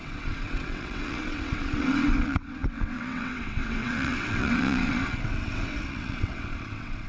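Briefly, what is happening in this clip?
2015 Sherco 450 SEF-R four-stroke single-cylinder enduro bike running along a bumpy grass trail.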